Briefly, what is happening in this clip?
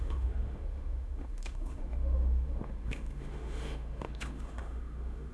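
Close-up eating sounds: a person sucking in Wai Wai instant noodles and chewing them.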